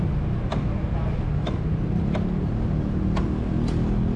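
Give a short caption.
Wind and road noise from riding a Yamaha Grand Filano Hybrid 125 cc scooter through light traffic, with the scooter's engine and passing cars underneath.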